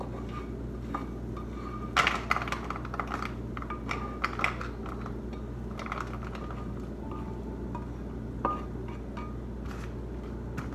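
Plastic spatula scraping and tapping fried Cheerios out of a frying pan onto a plate: a run of light clicks and scrapes, busiest from about two to five seconds in, then sparser.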